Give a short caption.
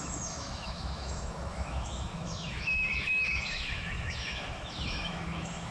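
Songbirds singing by a creek.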